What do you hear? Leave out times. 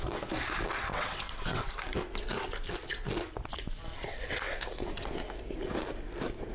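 Close-up crunching and chewing of mouthfuls of shaved ice coated in matcha and milk powder: dense, continuous crackling bites. A metal spoon scoops and scrapes through the ice in a plastic tub between mouthfuls.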